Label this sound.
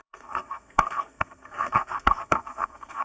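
camera equipment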